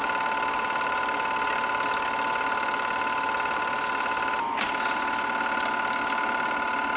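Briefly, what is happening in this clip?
An 8mm film projector running: a steady whirr and chatter from the film transport.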